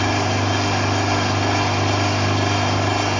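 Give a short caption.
Vacuum pump motor running steadily as it evacuates the vacuum chamber: an even hum with a fast regular pulse.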